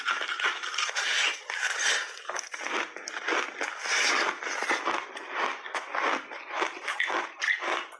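A person biting into and chewing a block of red peach-berry flavoured ice: dense, irregular crunching and cracking of the frozen ice.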